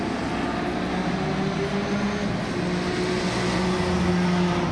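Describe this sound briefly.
Historic racing car engines running on the circuit, their pitch rising and falling as they rev through the gears.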